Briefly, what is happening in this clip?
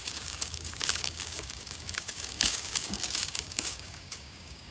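Dry leaf litter and twigs crackling and rustling as a wild bolete mushroom is grasped and pulled up from the forest floor.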